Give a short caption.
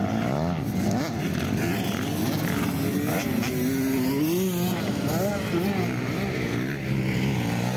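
Several motocross dirt bike engines revving on a dirt track, their pitch rising and falling as riders throttle on and off over the jumps.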